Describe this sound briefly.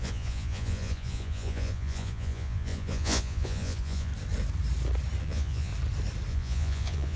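A knife blade shaving wood from a stick: a run of short scraping strokes.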